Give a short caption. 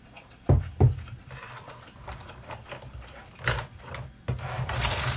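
Tableware and eating sounds.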